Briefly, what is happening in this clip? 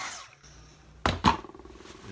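Dyson V10 cordless vacuum with its bedding head running against a fabric cushion, a steady high whine with a hiss of suction, lifting dog hair out of the cloth.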